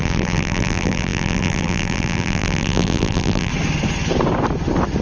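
Small motorcycle engine of a tricycle (motorcycle with sidecar) running steadily while riding along, with wind and road hiss. A little over four seconds in, the hiss eases and a few knocks and rattles come through.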